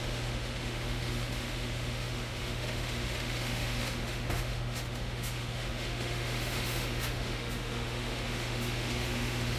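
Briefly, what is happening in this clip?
Electric garage door opener raising an overhead door: a sharp clunk as it starts.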